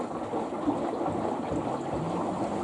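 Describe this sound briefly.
LG AiDD Steam front-loading washing machine in its final rinse: water sloshing in the turning drum.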